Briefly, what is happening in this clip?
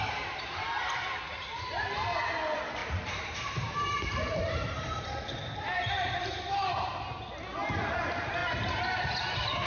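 Basketball game in an echoing gymnasium: a ball bouncing on the hardwood court amid voices of players and spectators.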